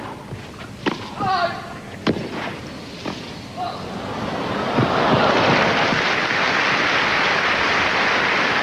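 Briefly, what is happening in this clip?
Tennis ball struck back and forth by racquets on a grass court.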